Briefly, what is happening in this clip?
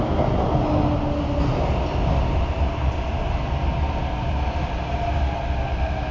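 Singapore MRT train running, heard from inside the car.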